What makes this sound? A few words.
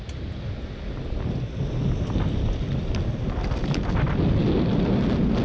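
wind noise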